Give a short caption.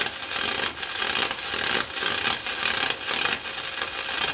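Flux-core arc welding with 0.035 wire: the continuous sputtering crackle of the arc as a long bead is run.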